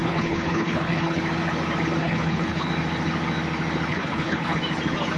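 Scania N113 bus's rear-mounted 11-litre six-cylinder diesel engine running steadily with a constant, unchanging hum, heard from inside the saloon.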